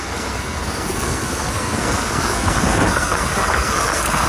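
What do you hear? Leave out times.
Electric dirt bike being ridden off-road: wind rushing over the microphone with tyre and running-gear noise.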